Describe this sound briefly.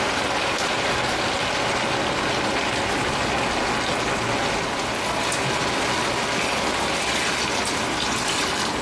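Diced vegetables and meat sizzling in a frying pan as curry mixed with water is poured in, a dense crackling hiss with scattered sharp pops. The sizzle gradually dies down as the liquid fills the pan and cools it.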